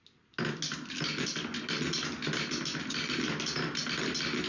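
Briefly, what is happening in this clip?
Glass marbles on a wooden Quadrilla marble run.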